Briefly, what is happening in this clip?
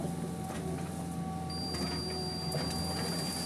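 PC200 hydraulic excavator heard from inside its cab: the diesel engine runs steadily under a wavering hydraulic whine, with scattered cracks of brush and branches as the arm works through the vegetation.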